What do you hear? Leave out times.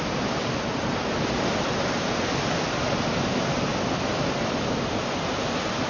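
Pacific surf breaking and washing over coastal rocks: a loud, steady rushing of water that swells gently now and then.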